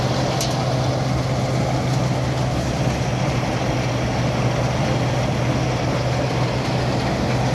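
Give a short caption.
New Holland tractor's diesel engine running steadily at a constant speed, a continuous low drone with no change in pitch.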